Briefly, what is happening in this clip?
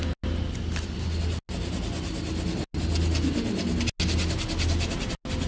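Coloured pencil shading on paper.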